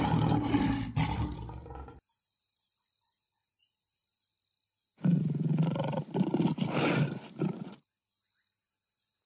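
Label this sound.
lion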